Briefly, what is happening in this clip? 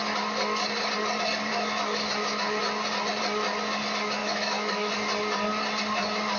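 Electric mixer grinder (mixie) motor running steadily while grinding a wet chutney.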